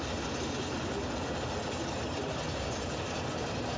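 Tatra 815 6x6 trial truck's diesel engine running steadily and loud under load as the truck crawls over a steep dirt slope.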